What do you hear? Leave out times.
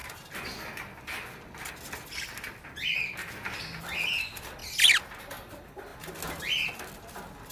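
Budgerigars giving several short, sharp chirps scattered through.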